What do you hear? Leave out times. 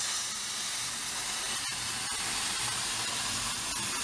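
Plasma torch of a CNC plasma cutting table with a Hypertherm power source, cutting thin sheet metal with a loud steady hiss.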